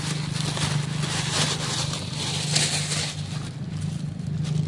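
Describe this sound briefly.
Intermittent rustling and crackling as dry ferns and plastic toy train track pieces are handled, in a few short bursts over a steady low hum.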